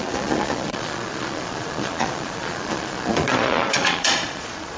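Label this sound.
ratchet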